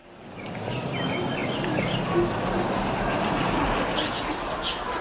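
Outdoor ambience fading in over the first second: a steady low rumble and hiss with birds chirping and whistling over it.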